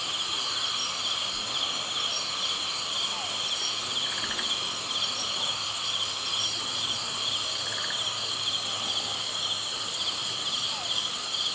Wan Tsai South Campsite at midnight, Hong Kong, Sai Kung, 西貢 - Wan Tsai South Campsite at midnight
The campsite is located on Wan Tsai Peninsula in the Sai Kung West Country Park (Wan Tsai Extension), next to the Long Harbour (Tai Tan Hoi). You can feel the birds and insect orchestra at 4 a.m. alongside with some snoring of campers in the recording.
營地位於西頁西郊野公園灣仔擴建部分內的灣仔半島，鄰近大灘海。你可以聽到深夜四時的昆蟲雀鳥交響樂，加入一些營友的鼻鼾聲。
#Night, #Cricket, #Campsite, #Snoring, #Bird